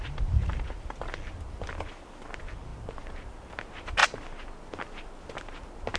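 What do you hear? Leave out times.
Footsteps on a wooden plank boardwalk, a steady walking pace of sharp knocks on the boards.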